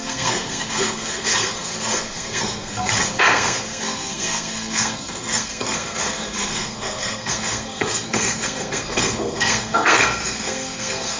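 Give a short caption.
A hand tool rasping and scraping along the turned wooden legs of a small table in short, repeated strokes. Four strokes stand out as louder, spread through the stretch.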